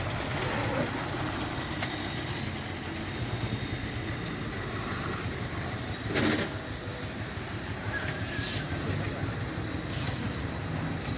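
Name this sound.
truck engine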